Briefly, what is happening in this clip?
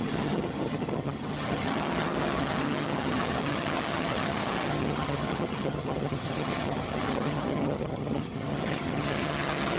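Wind buffeting the microphone: a loud, even rushing noise that swells and fades.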